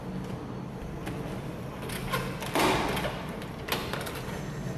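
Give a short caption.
A key turned in a door lock, with keys rattling on the ring.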